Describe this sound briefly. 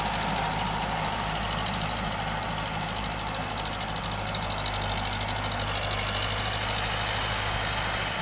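Tractor diesel engine running steadily as it pulls a rotary tiller through the soil.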